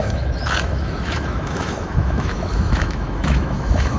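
Footsteps of a person walking on an outdoor walkway, a few soft steps over low steady background noise.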